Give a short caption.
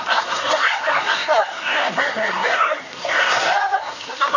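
Voices shouting and calling out excitedly over the splash and slosh of water as people slide across a wet plastic slip 'n slide sheet.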